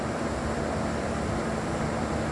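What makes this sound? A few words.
background noise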